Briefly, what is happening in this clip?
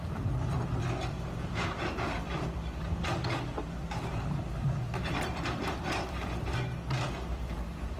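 Sumitomo SH210 hydraulic excavator's diesel engine running steadily while it digs and loads.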